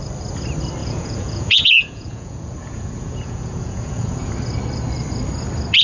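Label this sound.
bulbul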